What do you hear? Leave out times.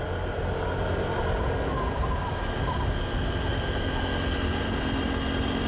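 A motorcycle on the move.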